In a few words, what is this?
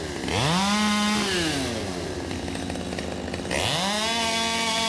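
chainsaw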